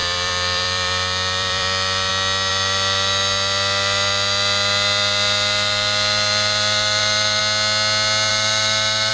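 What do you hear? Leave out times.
Homemade six-port siren made from a VCR video head drum, spun by a hard disk drive motor.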